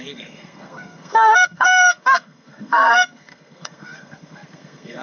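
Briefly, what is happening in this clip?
Hand-held goose call blown to imitate Canada geese: single honks and short pairs of honks.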